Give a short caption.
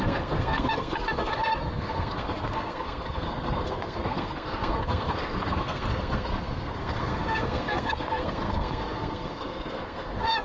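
Mountain bike rolling downhill over a leaf-covered, stony trail: a rumble of tyres and wind with rattles and clicks. Short honking squeals from the brakes come several times.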